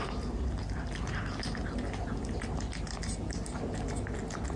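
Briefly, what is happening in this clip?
A grey cat chewing and licking up flaked tuna from a plate: a steady run of small wet smacks and clicks.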